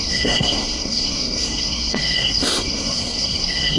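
Night insect chorus: a steady high-pitched drone with crickets chirping in short repeated trills. A couple of faint sharp clicks and a soft low knock near the end.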